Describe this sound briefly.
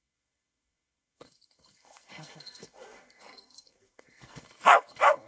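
Small dog whining softly.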